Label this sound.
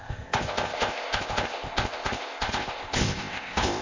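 firecracker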